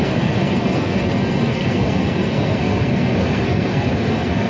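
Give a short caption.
A train running past, heard as a steady, even noise.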